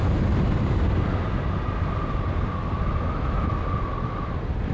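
BMW R1200RT boxer-twin motorcycle cruising along: a steady rumble of engine and wind noise, with a faint thin whine running through it.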